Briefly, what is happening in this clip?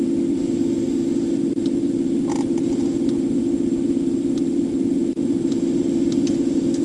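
Steady hum inside a stationary patrol car with its engine running, heard through the in-car microphone.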